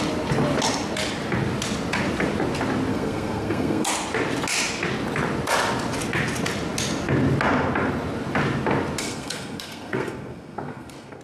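Body percussion and percussive step dancing: sharp claps, slaps and shoe taps and stomps on a stage floor in a quick, irregular rhythm, fading out near the end.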